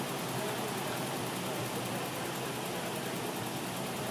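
Porsche 914's 2056cc Type 4 flat-four, on twin 40 Dellorto carburettors, running steadily on a rolling road dynamometer with no change in engine speed.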